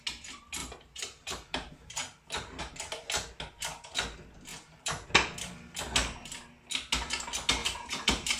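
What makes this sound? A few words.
broach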